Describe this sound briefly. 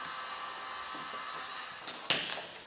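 Heat gun blowing steadily while vinyl wrap film is worked over a car hood.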